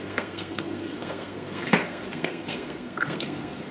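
A few light, irregular clicks and taps of handling and movement over a steady faint hiss.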